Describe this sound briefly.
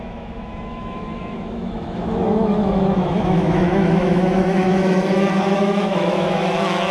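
Shifter kart's stock Honda CR125 two-stroke motocross engine running at full throttle and climbing in pitch through long pulls.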